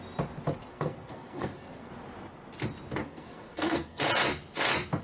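The stabilizer jack under a small trailer-mounted tiny home being put down: a run of separate clicks and knocks about every half second, then three short, loud bursts of mechanical noise in the last two seconds.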